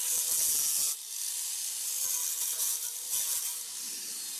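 Electric angle grinder sanding rough, hardened building filler on a wooden painting panel: a steady motor whine under a harsh rasping hiss from the disc on the coating. The hiss is loudest in the first second and rises and falls as the disc bites.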